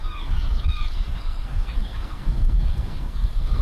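Outdoor ambience: a rumbling low wind noise throughout, with a few short honking bird calls in the first second and fainter calls later on.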